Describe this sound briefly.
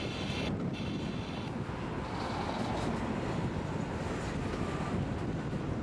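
Long Norfolk Southern freight train rolling slowly past, its cars' wheels rumbling steadily on the rails.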